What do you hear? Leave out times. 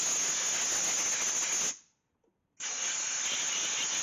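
Compressed air from an air hose hissing loudly in long blasts, blowing leftover electrical parts cleaner out of a headlight wiring connector to dry it. The blasts are broken by short pauses.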